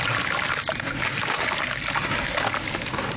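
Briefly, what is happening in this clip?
Hands sloshing and squishing wet gritty sand in a shallow pool of water in a tub, with splashing and grainy scraping.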